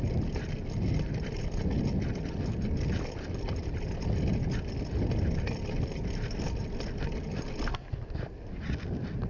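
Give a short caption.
Wind buffeting the microphone of a camera on a moving bicycle, over a steady rumble of tyres on wet paving.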